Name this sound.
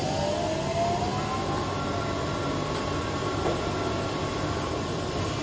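cylindrical grinder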